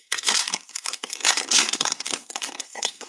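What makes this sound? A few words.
card pack wrapper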